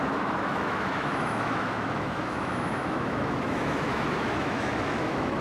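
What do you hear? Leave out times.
Steady road traffic noise, an even rush of passing cars with no single event standing out.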